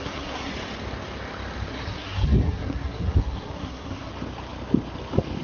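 Steady low rumble and road noise of a vehicle travelling along a road, with a few short low thumps in the second half.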